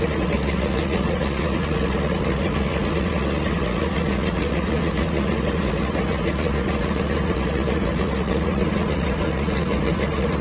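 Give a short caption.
Engine of a river sand-dredging rig running steadily at a constant pitch, with no change in speed or loudness.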